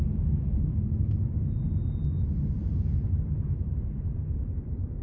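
Low, steady rumble of a car's engine and tyres on a wet road, heard inside the moving car, easing slightly toward the end. A short, thin high tone sounds about two seconds in.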